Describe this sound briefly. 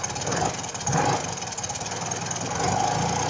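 BMW R90/6 air-cooled flat-twin idling steadily with a valve cover removed, its exposed rockers and valve train running quietly.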